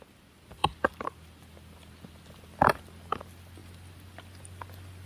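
Eating sounds from roasted goat meat being bitten and torn off the bone: a few sharp crunches and cracks, a cluster about a second in and another near three seconds.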